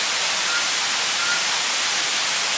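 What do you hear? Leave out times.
Steady, even hiss of a forest at night.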